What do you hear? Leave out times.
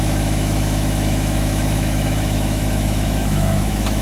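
Small diesel engine of a Kubota compact tractor-loader-backhoe idling steadily.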